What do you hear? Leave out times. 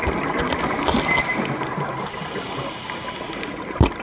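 Scuba diver's regulator exhalations heard underwater.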